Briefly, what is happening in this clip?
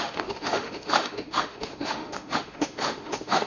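A person biting and chewing crispy fried chicken: crunching with many small crackles as the coating breaks.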